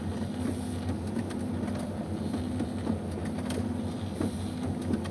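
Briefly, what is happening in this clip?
Kyocera Ecosys laser printer running a double-sided print job.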